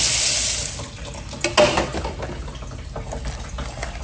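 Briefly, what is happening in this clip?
Small dry cereal and candy pieces poured from plastic cups into a toilet bowl.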